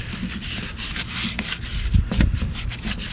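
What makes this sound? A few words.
aerosol spray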